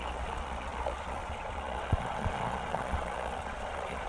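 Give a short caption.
Water gurgling and rushing around a sea kayak being paddled, over a steady low rumble. Several sharp knocks cut through.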